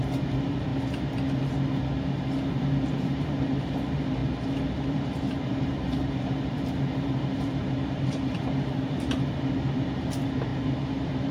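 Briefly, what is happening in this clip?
A steady low mechanical hum at two constant pitches, with faint scattered clicks and squelches from orange halves being pressed and twisted on a plastic hand reamer juicer.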